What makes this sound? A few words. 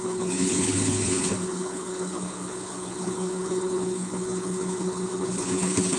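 sewing machine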